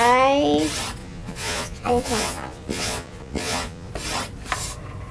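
Felt-tip marker scribbling on paper in quick back-and-forth colouring strokes, about two or three a second. A child's short rising voice sounds in the first second.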